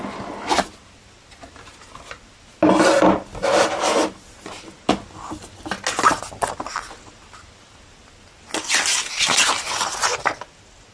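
Cardboard game box and paper being handled: scraping and rustling in several short bouts, with a few sharp clicks, as the box is opened and its rulebook slid out. The loudest scrape comes a little after two and a half seconds in.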